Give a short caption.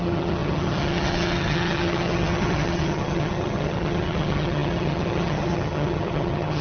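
Volvo B9TL double-decker bus heard from inside the lower deck, its diesel engine running steadily as it drives. Several short hisses of compressed air being released break over the engine noise.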